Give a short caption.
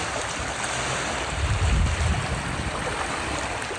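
Running water of a stream, a steady rushing sound, with a few short low thumps on the microphone.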